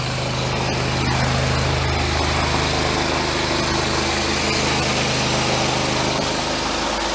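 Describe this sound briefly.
High-pressure drain jetter's engine running steadily under a steady hiss while it jets hardened grease out of a 75 mm sink drain line.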